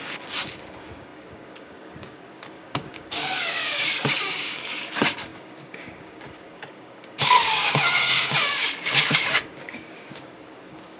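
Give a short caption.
Cordless electric screwdriver driving screws into a plastic equipment case.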